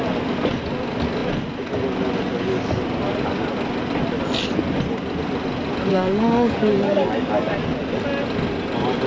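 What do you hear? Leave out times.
Inside a passenger train coach rolling slowly through a station: a steady low engine hum.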